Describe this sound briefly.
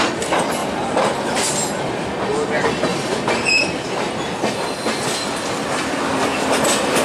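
Indian Railways Rajdhani express coaches running out of a station, heard from the coach doorway: steady rail noise with the wheels clacking over rail joints and points and some flange squeal.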